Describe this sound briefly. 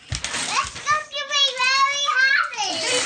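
A young child's high-pitched voice.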